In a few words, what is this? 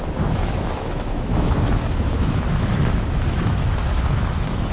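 wind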